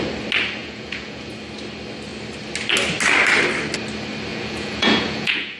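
Sharp clicks of snooker balls as the cue tip strikes the cue ball and the cue ball hits the object ball. There are a few single clicks, a cluster in the middle, and a loud pair of clicks about half a second apart near the end.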